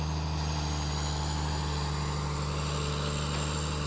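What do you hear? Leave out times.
Diesel engines of a Komatsu crawler excavator and a heavy dump truck running steadily.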